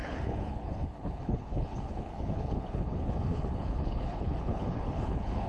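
Wind buffeting a rider's action-camera microphone on a spinning tower chain-swing ride, a loud, steady rumble.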